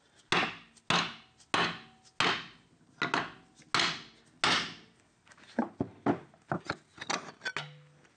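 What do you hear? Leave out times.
Hammer blows on a metal fender-mount strip clamped in a bench vise, bending and straightening it into shape.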